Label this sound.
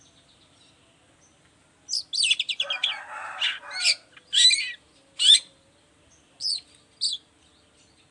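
shrike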